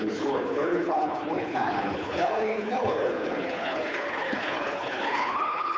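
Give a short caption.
Indistinct chatter from many people in a large echoing hall.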